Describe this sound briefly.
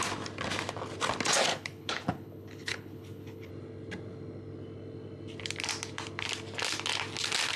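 Plastic food packet crinkling and being torn open by hand, in irregular crackly bursts.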